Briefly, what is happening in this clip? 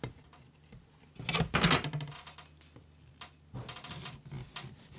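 Hand saw cutting through drywall, rasping strokes in several bursts with quieter pauses between.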